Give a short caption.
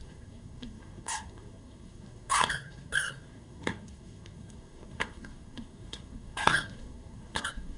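Squeaker in a plush football dog toy squeaking again and again as dogs bite and chew it.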